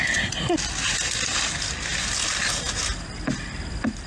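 Rustling and crackling of watermelon vines and leaves being handled and pulled apart by hand. Near the end come two sharp clicks about half a second apart.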